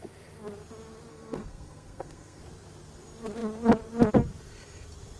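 Honeybees buzzing around an open hive, a faint steady hum. Between about three and a half and four and a half seconds in, several bees buzz loudly and briefly close past the microphone.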